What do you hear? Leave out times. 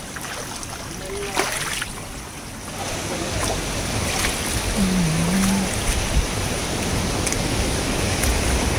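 Shallow sea water washing and lapping around rocks at the shoreline.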